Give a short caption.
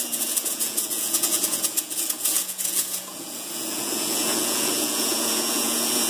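Breville centrifugal juicer running, a loud motor whine.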